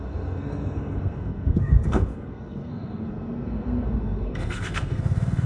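A Vespa scooter's small single-cylinder engine idling with a steady low rumble, with a short sharp sound about one and a half seconds in and a brief hiss near the end.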